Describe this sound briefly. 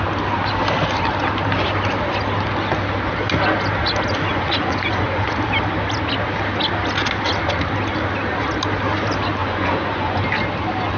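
Quail calling in a coop over a steady low hum, with a few faint ticks.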